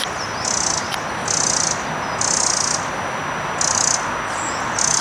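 European wren alarm calls: short, dry, high churring rattles repeated about once a second, five in all, the agitated scolding a wren gives at a predator such as a cat. A sharp click sounds a little over a second in.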